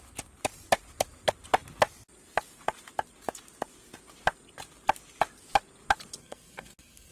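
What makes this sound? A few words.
pestle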